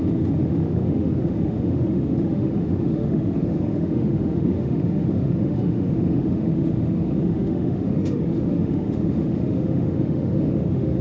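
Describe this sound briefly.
Steady low drone of an airliner's engines and rushing air, heard from inside the passenger cabin as the plane descends to land.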